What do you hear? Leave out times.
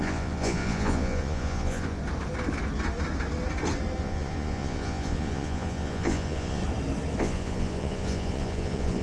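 Pakistan Railways train running on the rails: a steady rumble with scattered sharp clacks of wheels over rail joints.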